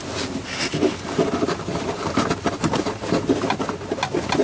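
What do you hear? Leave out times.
Scattered clicks and sharp metal knocks of a wrench on a serpentine belt tensioner, with hands handling the belt and pulleys in an engine bay. The tensioner is turned counterclockwise to slacken the belt and take it off.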